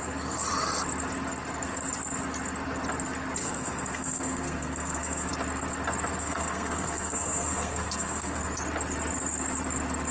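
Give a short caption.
Cab noise of a truck on the move: a steady low engine and road drone with light rattles and ticks.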